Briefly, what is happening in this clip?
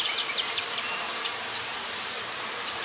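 A steady high-pitched insect trill that pulses without a break.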